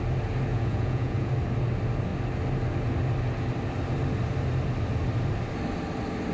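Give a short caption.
Combine harvester and grain-cart tractor engines running steadily while the combine's unloading auger pours wheat into the cart.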